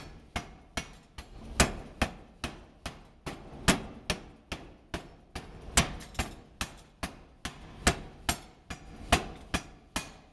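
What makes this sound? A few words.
power hammer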